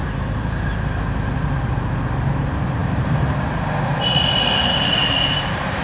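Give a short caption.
Maruti Suzuki Baleno hatchback's engine running at low revs as the car creeps slowly, a steady low hum. A few short high tones sound over it.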